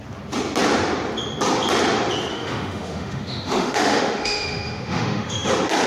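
Squash rally: the ball struck by rackets and smacking off the court walls in a run of sharp knocks about every half second, with players' shoes giving short high squeaks on the wooden court floor.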